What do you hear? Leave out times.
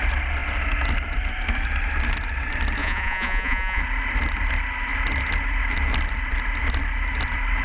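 RC truck's motor whining, its pitch rising and falling with the throttle, over a heavy low rumble as the onboard camera rides the truck across slush and snow.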